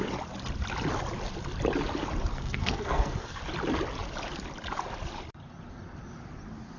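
Kayak paddle strokes, the blades dipping and splashing in lake water about once a second, over a steady rush of water and wind. About five and a half seconds in it cuts off suddenly to a quieter, steady background.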